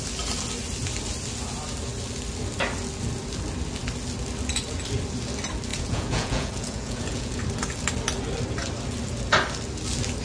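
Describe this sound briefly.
Seafood fried rice sizzling in a hot stone bowl while two metal spoons stir and scrape it, with frequent sharp clicks of the spoons against the bowl.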